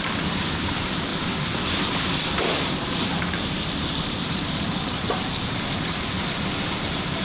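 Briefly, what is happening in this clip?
Meat and vegetables sizzling in a wok over a strong gas burner flame, a steady loud hiss over the burner's low rumble. A metal ladle stirring the wok gives a few short scrapes and knocks.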